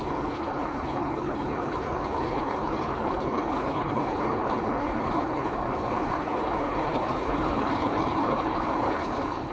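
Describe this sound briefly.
Steady road and engine noise inside a moving car, as picked up by a dash cam's built-in microphone: a low rumble with tyre hiss.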